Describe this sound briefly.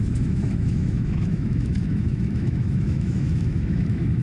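Boeing 737-800 cabin noise at takeoff thrust: its CFM56-7B turbofan engines make a loud, steady, deep rumble as the airliner lifts off and climbs.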